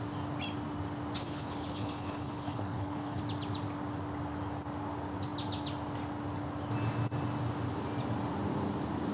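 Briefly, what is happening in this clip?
Songbirds giving scattered short, high chip notes over a steady high insect drone and a low hum, with a few sharp clicks.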